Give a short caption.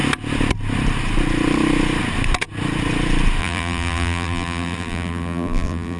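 Honda CRF450R dirt bike's single-cylinder four-stroke engine revving up and down as it is ridden along a trail.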